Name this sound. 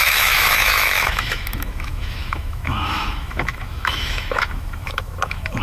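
cordless ratchet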